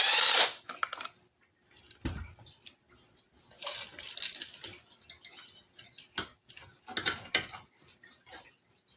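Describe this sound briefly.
Intermittent clinks, rattles and rustles of ceiling fan parts and hardware being handled during installation.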